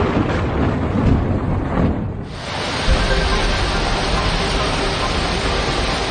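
Thunder rumbling through rain, then after a cut about two and a half seconds in, a steady heavy rush of torrential rain and fast-flowing floodwater.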